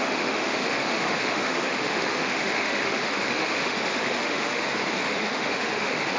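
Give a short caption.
Steady rushing air noise from a CO2 laser marking machine's fume extraction while it marks, with a faint thin high-pitched whine above it.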